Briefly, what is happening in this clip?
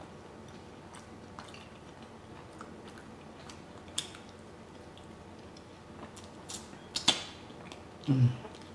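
Soft mouth sounds of a person chewing food, with scattered small clicks.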